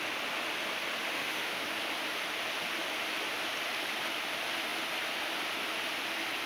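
Small waterfall cascades splashing over rock into a shallow pool: a steady, even rush of falling water.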